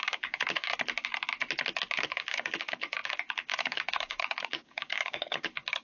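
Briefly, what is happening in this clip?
Fast typing on a mechanical keyboard with stock, factory-lubed Gateron Oil King linear switches, Maxkey SA Black double-shot ABS keycaps, an FR4 plate and a Tofu60 aluminium case: a dense, continuous stream of key strikes.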